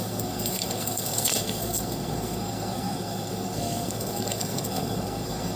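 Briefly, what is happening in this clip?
Fish soup simmering in an open electric multicooker over a steady low hum, with a few sharp clicks, three of them loud and spread through the stretch.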